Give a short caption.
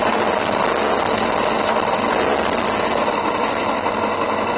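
Motorcycle riding on the road: engine running under heavy wind rush on the bike-mounted camera.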